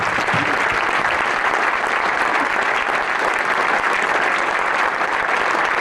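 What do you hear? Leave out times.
Audience applauding, a steady dense clapping that holds at an even level throughout.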